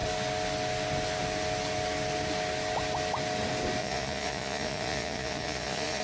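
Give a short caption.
Electric pressure washer running steadily: a motor whine of a few steady tones under the hiss of the water jet spraying an air-conditioner outdoor unit.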